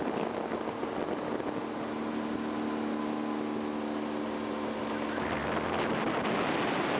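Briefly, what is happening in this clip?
Small boat's motor running steadily while underway, its engine note stepping to a different pitch a few times.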